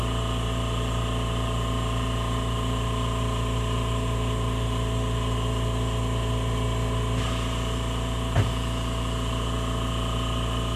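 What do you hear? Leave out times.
Small oxy-propane torch burning with a steady hum while its flame plays on a sample of DIY Starlite heat-shield material.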